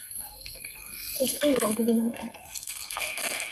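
Wood fire crackling in a metal fire-pit basket: faint scattered pops and snaps, more of them in the second half.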